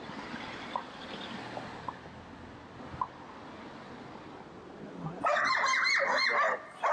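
A dog barking in a loud, rapid run from about five and a half seconds in, after a stretch of quiet street background with a few faint clicks.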